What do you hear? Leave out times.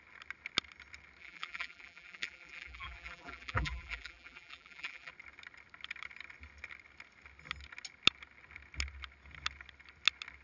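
Scattered faint knocks and taps on the canoe hull that the camera is mounted on, with intermittent low rumbling.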